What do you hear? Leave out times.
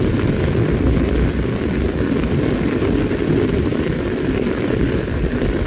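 Very heavy rain falling steadily.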